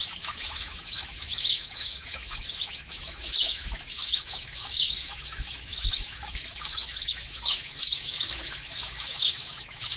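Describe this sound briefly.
Outdoor ambience: many short, high chirps, irregularly spaced, over a faint steady hiss.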